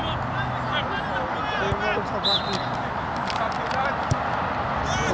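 Players' voices calling across an open football pitch, with a single sharp thud of a football being struck by a boot about four seconds in.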